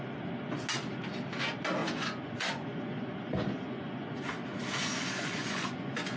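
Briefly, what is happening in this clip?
Kitchen handling noises.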